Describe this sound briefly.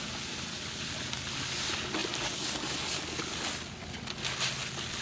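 Dry cement mix pouring out of a paper bag into a water-filled PVC piling form.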